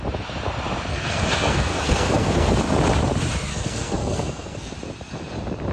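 Jet engines of a Ryanair Boeing 737 on final approach passing low overhead, building to a peak about one and a half to two and a half seconds in and then fading as it heads for the runway, with strong gusty wind buffeting the microphone.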